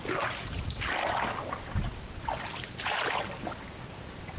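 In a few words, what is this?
fishing net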